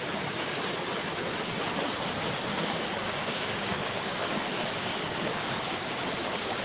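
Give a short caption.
A rocky mountain stream rushing and splashing over boulders in small cascades: a loud, steady rush of water.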